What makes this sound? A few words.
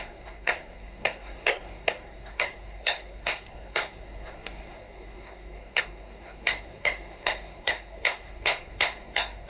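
spoon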